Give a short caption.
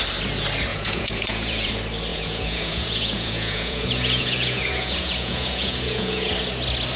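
Riverside insect chorus.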